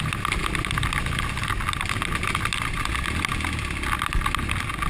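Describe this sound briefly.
Dirt bike riding a rough, muddy trail, heard through a helmet-mounted camera: a constant run of irregular clicks and knocks on the camera over a muffled engine and rushing noise.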